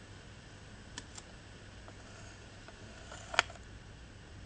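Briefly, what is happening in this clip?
Light clicks and taps from spoon-feeding a small turtle in a shallow plastic tub.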